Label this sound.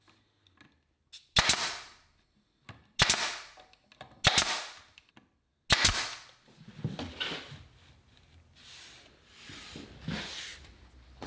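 nail gun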